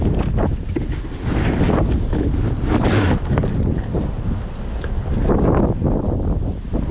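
Loud wind noise on the microphone, with cardboard shoe boxes being handled close by, giving short scuffs and rustles.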